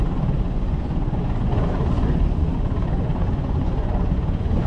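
Rescue helicopter hovering off a ship, its rotor and engine running with a steady rotor beat.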